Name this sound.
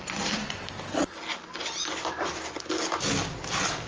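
hand cutting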